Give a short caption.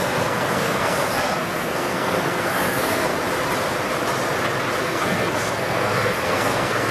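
Production-line machinery running steadily: a conveyor carrying trays along, with a continuous mechanical clatter and faint clicks.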